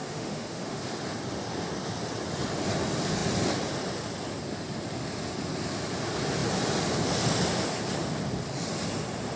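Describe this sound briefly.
Heavy surf breaking and washing along a concrete seawall.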